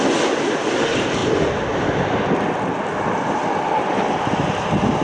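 Engines of an Airbus A380 on landing approach: a loud, steady rush of jet noise as the airliner passes low overhead and moves off toward the runway, easing slightly over the first couple of seconds.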